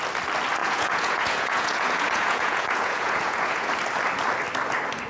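Audience applauding: dense clapping from many hands that starts suddenly and tapers off near the end.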